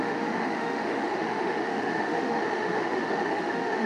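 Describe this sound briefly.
Steady running noise inside a SunRail commuter rail coach moving at speed: wheels on the track under a constant rush, with a steady hum over it.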